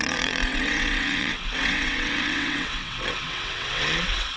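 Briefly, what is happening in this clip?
Motocross bike engine, heard from the rider's helmet, revving up and falling off again and again as the rider accelerates and shuts off around a dirt track.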